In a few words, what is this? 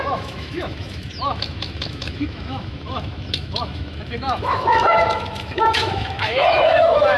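dog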